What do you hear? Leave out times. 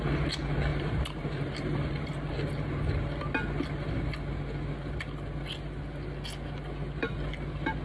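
Fingers scooping soup from a glass bowl and eating by hand: wet squelching.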